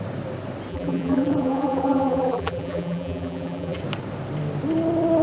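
A kitten's low, drawn-out possessive growl ('murmuring') as it guards a sock from another kitten: two long steady-pitched growls, the first about half a second in and lasting about a second and a half, the second beginning about four and a half seconds in.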